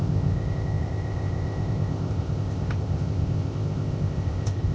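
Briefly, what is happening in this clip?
Cessna Caravan's PT6A turboprop engine and propeller running steadily, heard from inside the cockpit as the plane rolls along the runway: a constant low drone.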